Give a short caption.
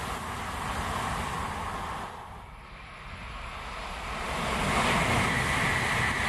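N700-series Shinkansen trains passing at speed: a continuous rush of air and wheel-on-rail noise with a steady high hum.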